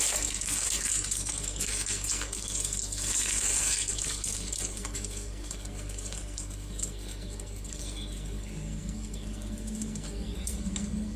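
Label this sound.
rustling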